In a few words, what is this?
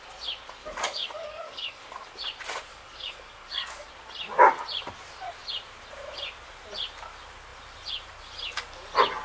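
bird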